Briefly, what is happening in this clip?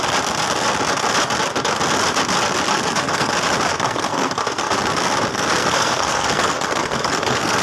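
A long string of firecrackers going off on a road: small bangs packed into a dense, unbroken crackle.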